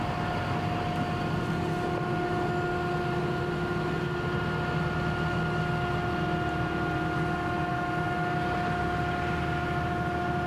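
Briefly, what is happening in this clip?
Claas Jaguar 970 self-propelled forage harvester with its MAN V8 engine running steadily under load while chopping sorghum, several steady whining tones over a deep engine rumble.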